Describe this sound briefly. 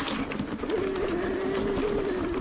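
Mountain bike ridden along a rough, narrow dirt trail: a steady rush of tyre and trail noise with scattered knocks and rattles as the bike goes over bumps.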